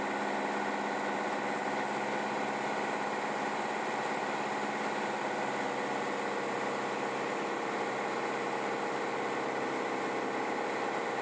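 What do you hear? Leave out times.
Light single-engine airplane's piston engine and propeller running at a steady pitch, heard inside the cockpit as a constant drone with a hiss of airflow.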